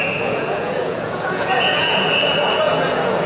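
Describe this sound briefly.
Wrestling referee's whistle blown in three long blasts.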